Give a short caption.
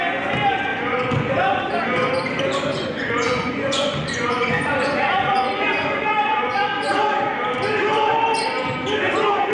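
A basketball bouncing on a hardwood gym floor while players and onlookers call out, all echoing in a large hall.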